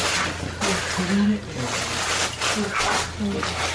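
Soft, wordless murmurs and hums from a quiet voice, a few short low sounds scattered through, with brief light splashes of water in the birth pool.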